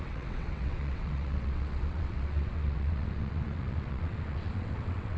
Cuihua Rd., Zuoying Dist. - Traffic Sound
The main road, Traffic Sound